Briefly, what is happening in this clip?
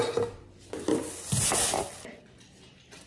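Knocks and clatter of ginger root and utensils being handled on a plastic cutting board.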